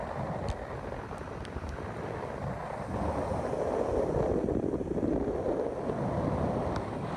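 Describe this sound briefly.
Wind buffeting the microphone from a moving car, swelling and easing in gusts, over tyre and road noise on wet pavement.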